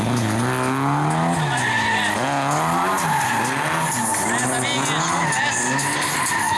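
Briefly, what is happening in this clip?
Lada 2105 rally car's four-cylinder engine driven hard.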